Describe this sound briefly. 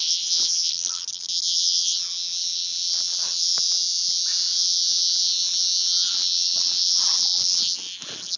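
A cicada buzzing loudly and harshly as two dogs paw and nose at it, the distress buzz of a disturbed cicada: first in short bursts.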